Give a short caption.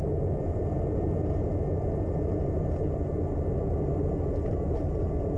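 A vehicle driving slowly, its engine running with a steady low rumble of road and wind noise, its engine note drifting gently up and down in pitch.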